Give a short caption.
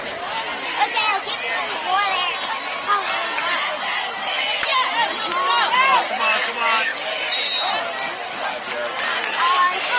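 Crowd of spectators at a football game, many voices talking and shouting over one another.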